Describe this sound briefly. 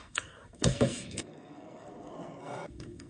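Small scissors snipping through vellum paper.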